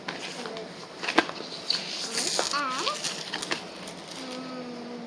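A young girl humming and making short wordless sounds, one of them a wavering warble near the middle, over clicking and rustling from the packaging and cardboard inserts of new underpants as she handles them.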